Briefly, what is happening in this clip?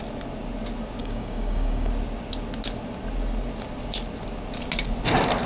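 Small hard parts of a pair of magnetic reading glasses being handled.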